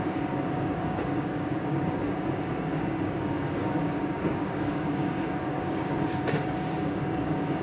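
A boat's engine running steadily, a low drone with a constant hum, heard from inside the cabin.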